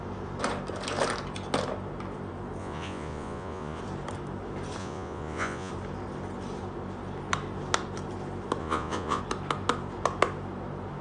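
Small plastic toy cookware handled: a few soft knocks and rustles early on, then a quick run of about ten light plastic clicks and taps as a toy pot and its lid are fitted together and set down. A steady low hum lies underneath.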